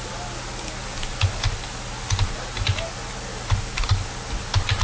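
Typing on a computer keyboard: faint, irregular key clicks starting about a second in, some in quick pairs.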